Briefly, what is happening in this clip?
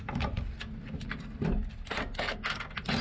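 Socket wrench working the rusty 10 mm nuts off a car's fuel pump access cover: irregular metallic clicks and clinks of the socket on the nuts and studs.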